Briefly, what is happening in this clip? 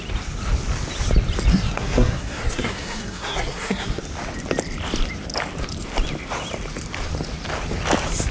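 Handling noise on a body-worn camera: footsteps on grass and a fleece sleeve and leash rustling, with scattered light clicks and low bumps at an irregular pace.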